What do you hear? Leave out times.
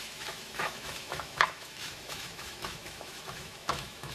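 Chicken, turkey sausage and sliced onions sizzling in a frying pan while being stirred with a spatula, with irregular scrapes and taps of the spatula against the pan.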